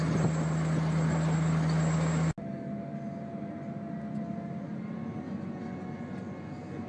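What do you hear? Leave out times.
Grimme Varitron 270 self-propelled potato harvester's diesel engine running steadily under load.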